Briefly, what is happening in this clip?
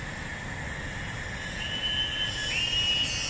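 Night-time tropical forest ambience: a steady high drone of insects.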